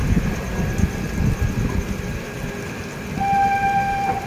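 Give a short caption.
Passenger train running slowly.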